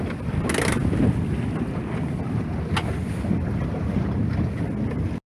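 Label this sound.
wind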